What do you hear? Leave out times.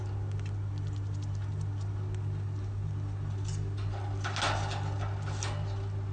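Scattered light clicks and rattles of an African grey parrot clambering about its wire cage, over a steady low hum.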